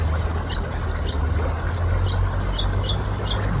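A small bird chirping: about six short, high, falling chirps at uneven spacing, over a steady low rumble.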